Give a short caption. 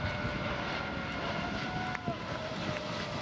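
Airbus A380's four Rolls-Royce Trent 900 turbofan engines on final approach.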